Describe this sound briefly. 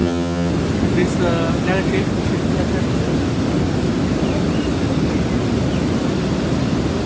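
Steady rush of flowing river water, running near a waterfall.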